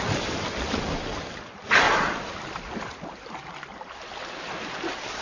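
Bottlenose dolphin crashing back into the sea after a leap, spray and water rushing and then fading. A second sharp splash comes about one and a half seconds in, followed by softer sloshing of water.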